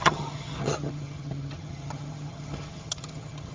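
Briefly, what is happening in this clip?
Metal clicks and clinks of a socket wrench with a 13 mm socket working the battery's securing-bracket bolt loose. The bursts of clicking are irregular, some of them in quick clusters.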